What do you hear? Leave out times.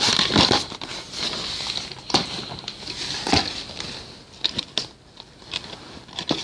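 A plastic DVD case and its paper insert being handled.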